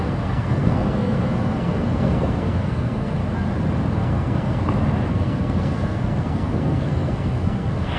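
Steady low rumble of distant engines with a hiss above it; a brighter hiss comes in near the end.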